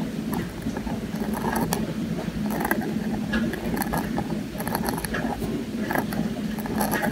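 Pointed dip-pen nib scratching across paper in short, irregular strokes as copperplate letters are written, faint over a steady low hum.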